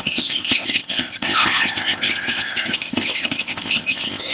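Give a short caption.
Young chicks peeping constantly as they feed, with many quick taps of beaks pecking at a trough feeder.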